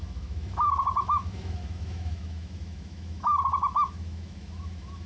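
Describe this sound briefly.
Zebra dove (perkutut) singing.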